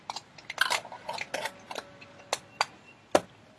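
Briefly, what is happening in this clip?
Light clicks and knocks of a plastic water jug and a glass mason jar being handled and set down.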